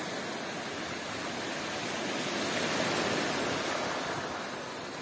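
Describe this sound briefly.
Black Sea storm surf: big waves breaking and washing up a pebble shore, a steady rush that swells and eases as each wave comes in and draws back.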